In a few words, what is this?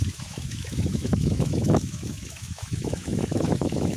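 water splashing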